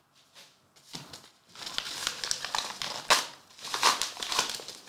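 Paper and plastic packaging crinkling and tearing in irregular rustles as a trading card is unwrapped by hand. It starts about two seconds in.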